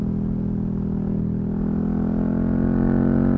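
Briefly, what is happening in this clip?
KTM 1290 Super Duke R's V-twin engine pulling under acceleration on the move, its note climbing and dropping several times. Short sharp cracks mark some of the breaks in pitch.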